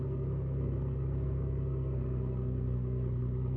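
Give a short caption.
2014 Ford Taurus SHO's twin-turbo V6 idling on a cold start through a custom X-pipe exhaust, with a higher-pitched tone.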